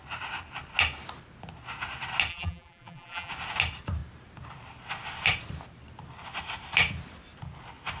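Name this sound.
knife cutting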